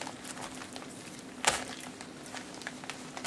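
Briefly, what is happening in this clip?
Newspaper crinkling and rustling as young puppies crawl over it, with scattered sharp crackles.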